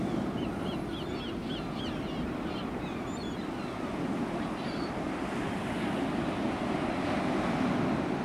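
Ocean surf washing steadily on a beach. A quick series of short, high bird calls comes about a second in, with another call near the middle.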